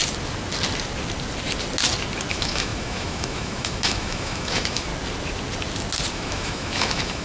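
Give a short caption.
Flower stems and leaves being snipped and handled.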